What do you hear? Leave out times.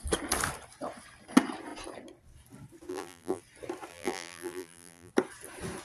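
Hands handling a plastic toy box and pulling at its tape and plastic wrapping.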